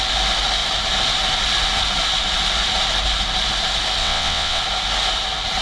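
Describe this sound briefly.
Motorcycle cruising at a steady speed, its engine running at an even note under a constant rush of wind over the bike-mounted camera's microphone. A steady high hiss sits over a low rumble, with no change in throttle.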